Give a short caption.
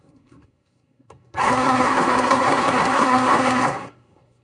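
Small Janome New Home travel sewing machine stitching fabric at its one fixed medium speed, a steady hum.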